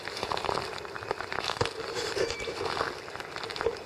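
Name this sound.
dry grass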